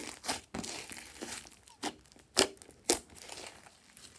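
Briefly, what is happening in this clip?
Thick mint-green slime with small beads mixed in being pressed, stretched and squeezed by hand: irregular sticky crackles and sharp pops.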